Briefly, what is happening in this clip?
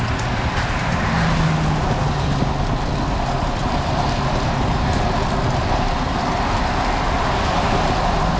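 Steady wind and road noise on a moving road bike's action camera, with car traffic on the road.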